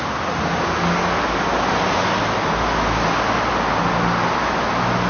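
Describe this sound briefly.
Steady urban traffic noise, a constant rush of distant road traffic, with a faint low engine hum that comes and goes.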